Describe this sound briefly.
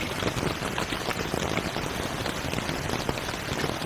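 Steady rain falling on a nylon dome tent, heard from inside.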